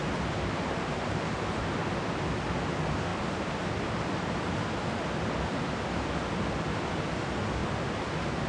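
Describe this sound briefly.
Steady rain falling on leafy trees during a spring thunderstorm: an even, unbroken hiss with no thunder.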